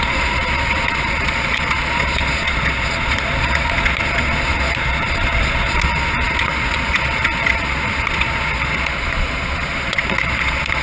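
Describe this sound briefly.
Air rushing past a helmet-mounted camera during a parachute descent in rain, a steady rush with scattered sharp ticks of raindrops striking the camera.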